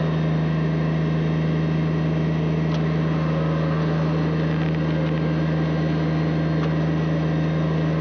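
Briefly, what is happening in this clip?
Tractor engine running at a steady speed, powering a rear-mounted log winch.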